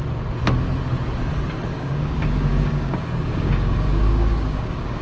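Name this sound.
car engine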